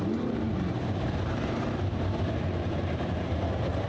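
Dirt late model race cars' V8 engines running hard around a dirt oval, a loud steady drone of several cars at once, with one car coming through the turn close by.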